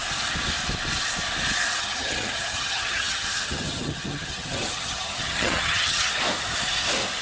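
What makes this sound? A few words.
steam locomotive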